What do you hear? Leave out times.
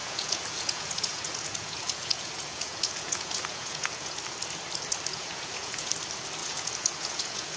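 Heavy rain falling on paved ground covered in a thin layer of standing water: a steady hiss with many sharp drop splashes and patters throughout.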